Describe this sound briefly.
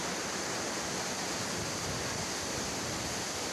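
Fast mountain river running through whitewater rapids: a steady, unbroken rush of water.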